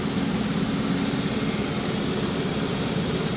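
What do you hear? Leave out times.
Banana vibrating screen running empty on a test bench: steady, unchanging mechanical noise of its motor-driven exciters and shaking deck.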